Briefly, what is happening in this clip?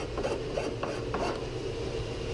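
Hand file rasping in short repeated strokes on the wenge body of a wooden smoothing plane clamped in a vise.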